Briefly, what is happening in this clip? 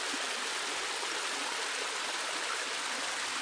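Waterfall.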